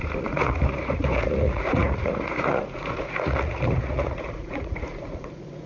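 Rustling and crinkling of a pink metallic bubble mailer being opened and handled, with irregular scratchy crackles that die down near the end.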